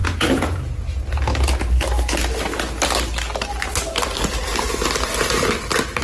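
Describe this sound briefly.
Plastic packet of shredded coconut crinkling and rustling as it is squeezed and emptied into a pot, with many small crackles.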